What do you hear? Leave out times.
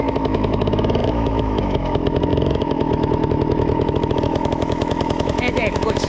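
A few knocks.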